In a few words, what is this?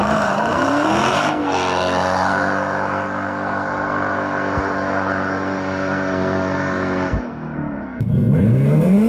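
car burnout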